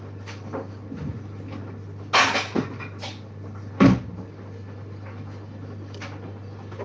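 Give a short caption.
Kitchen cupboard doors opening and shutting while dishes and cutlery are handled: a scattered series of knocks, bangs and clinks.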